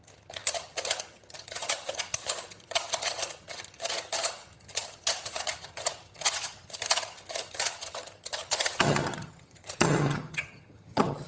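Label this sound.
puzzle cube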